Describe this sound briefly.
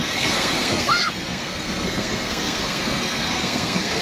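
Small waves breaking and washing up over the sand in shallow surf, a steady rush of water, with wind buffeting the microphone.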